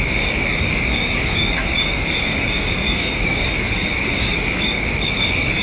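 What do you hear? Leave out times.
Chorus of chirping insects.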